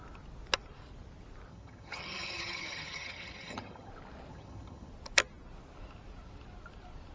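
A kayak being paddled: a soft swish of water lasting about a second and a half in the middle, between two sharp knocks, one near the start and a louder one a little past halfway.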